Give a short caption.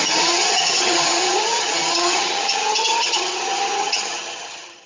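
Street traffic at an intersection: a steady hiss of passing cars, with a run of short rising tones and many sharp high chirps.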